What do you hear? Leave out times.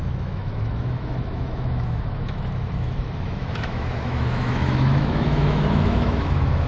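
Street traffic at a city intersection: motor vehicle engines running.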